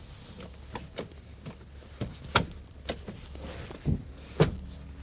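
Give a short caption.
Folding SUV rear seat being lowered back into place.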